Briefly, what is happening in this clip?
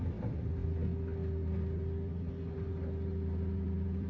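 Steady drone of a Hitachi EX210LC hydraulic excavator's diesel engine working as it lifts a bucketful of sand.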